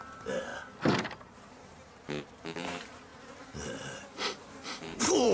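Flies buzzing around a compost heap, with a thump about a second in and a loud sound sliding down in pitch near the end.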